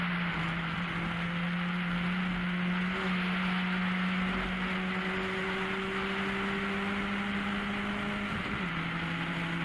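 Mk1 VW Golf race car's engine running hard at steady revs, heard from inside the cockpit over loud wind and road noise. The engine note steps down about three-quarters of the way through, then holds steady again.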